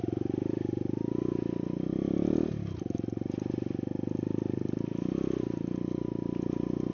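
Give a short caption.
Sinnis Blade trail motorcycle's engine running as it is ridden along a rough dirt lane.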